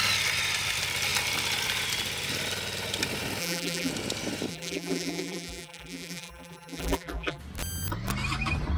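Big adventure motorcycles' engines running as the bikes move off on dirt. About six and a half seconds in, the sound changes abruptly to one motorcycle's engine heard up close, revving with a rising note and then running with a strong low hum.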